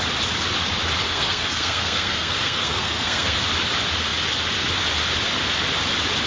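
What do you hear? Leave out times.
Steady rain falling on leafy trees and garden plants, an even hiss with no letup.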